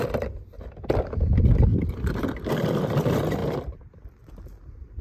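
Plastic scraping and rattling as a die-cast toy car is pushed through a red plastic fire truck playset, in two loud stretches: a short one, then one about three seconds long after a brief pause.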